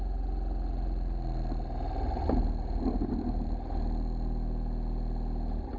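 Scooter engine idling steadily, close up, with a short stretch of rattly clatter about two and a half to three and a half seconds in; the engine sound drops away suddenly at the very end.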